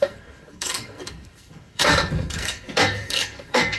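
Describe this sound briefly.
Ratchet and socket clinking and rattling on a rusty bolted exhaust flange as the bolts holding the front flexi pipe to the exhaust pipe are undone.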